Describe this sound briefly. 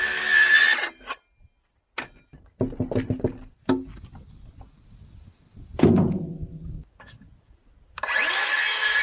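Circular saw cutting through a thick rough-cut timber beam, in several long stretches separated by short pauses and a few knocks. In the last stretch the saw runs louder, and its pitch drops as the motor winds down just before it stops.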